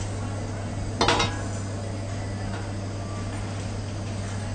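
A metal pizza peel clanks against the stone floor of a brick pizza oven, once and loudly about a second in, over a steady low hum.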